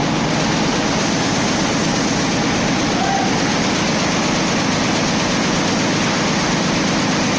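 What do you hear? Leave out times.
Schiffli embroidery machine running at speed, its long row of needles stitching in a fast, even mechanical clatter that holds steady throughout.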